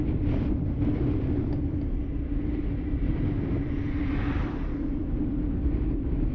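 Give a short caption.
Wind rushing over a bike-mounted GoPro's microphone during a fast bicycle descent, with tyre rumble on asphalt and a steady low hum.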